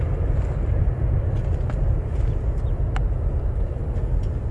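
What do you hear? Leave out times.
Twin-engine jet airliner's engines at takeoff power during the takeoff roll.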